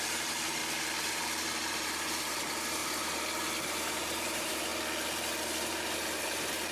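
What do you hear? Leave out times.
Longtail boat's engine running steadily while the boat cruises, an even drone that does not change speed, over a hiss of water and wind.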